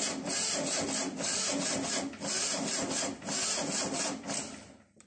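Starter motor cranking a VW Type 4 2-litre air-cooled flat-four engine, jumped straight from the battery with a jumper cable. It turns over in a steady, pulsing rhythm for several seconds and stops near the end without the engine catching.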